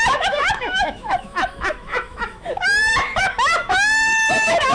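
Two people laughing hard in quick, rapid bursts, with a couple of long high-pitched held notes around the middle.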